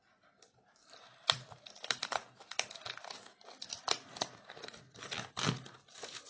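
OnePlus Bullets Wireless Z Bass Edition's cardboard box being opened by hand: crinkling and tearing of the packaging, a quick irregular run of crackles and scrapes starting about a second in.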